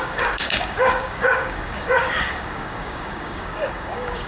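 A spaniel yipping, four short high yelps in the first two seconds or so, then a few soft whines near the end. Two sharp clicks in quick succession come about half a second in and are the loudest sounds.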